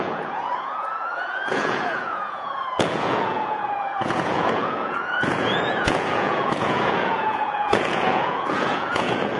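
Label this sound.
gunfire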